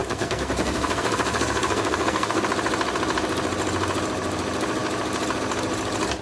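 Electric domestic sewing machine running at a steady fast speed with a rapid, even stitching rhythm as it sews a seam through layered fabric and batting. It stops suddenly near the end.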